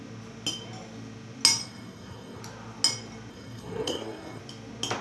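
Cutlery clinking against a plate while eating: about five sharp metallic clinks at irregular intervals, the loudest about one and a half seconds in.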